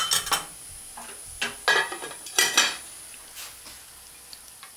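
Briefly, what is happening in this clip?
Kitchen utensils clinking and scraping against pots and dishes at irregular intervals, some strikes ringing briefly.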